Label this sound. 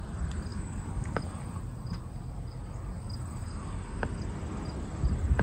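cricket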